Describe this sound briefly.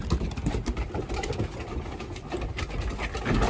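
Young shepherd-husky mix puppies play-fighting on a wooden deck: claws clicking and paws scrabbling on the boards, with low play growls.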